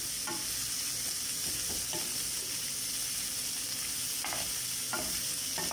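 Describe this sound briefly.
Whole shell-on shrimp sizzling as they fry in a pan, a steady high hiss, with irregular clicks and scrapes of a spatula stirring them against the pan.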